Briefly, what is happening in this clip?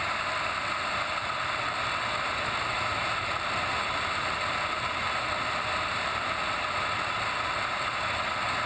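2013 Subaru BRZ at speed on a track, heard from the car: its flat-four engine under wind and road noise, a steady din with no clear rise or fall in pitch.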